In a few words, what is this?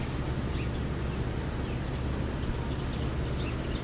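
kitten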